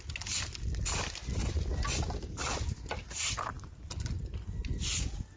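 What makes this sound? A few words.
broom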